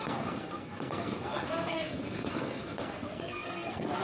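Fireworks and firecrackers going off at a distance, about six sharp bangs at irregular intervals, over a continuous hubbub of voices.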